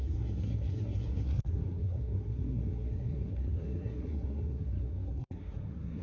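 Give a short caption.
Steady low rumble of car engines idling.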